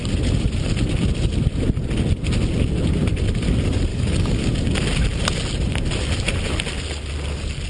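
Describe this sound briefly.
Wind buffeting the microphone of a camera riding down a dirt mountain-bike trail at speed, over the rumble of tyres on the dirt and frequent knocks and rattles as the bike hits bumps.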